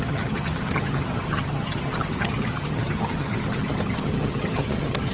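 A chocolate Labrador nosing and crunching about in grass close by: scattered small clicks and crunches over a steady low rumble.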